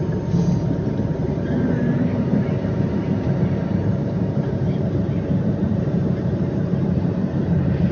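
Steady low drone of a running engine, even throughout, with faint voices in the background.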